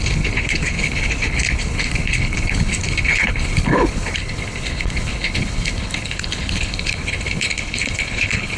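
Underwater sound picked up by a submerged action camera: a steady fine crackling and fizzing, scattered sharp clicks, and a brief gurgle about three and a half seconds in. A single sharp click about six seconds in is the loudest sound.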